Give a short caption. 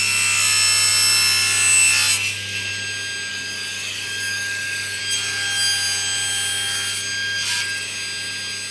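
A cordless drill-driver runs in about six short bursts, driving screws into an aluminium track on a plywood part.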